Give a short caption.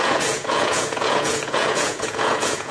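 Hand-worked plastic vegetable chopper chopping onion, tomato and green chilli.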